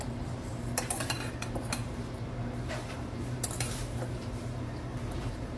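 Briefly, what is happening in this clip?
A metal spoon clinking and scraping against a stainless steel pan of cooked rice, in a few short bursts, over a steady low hum.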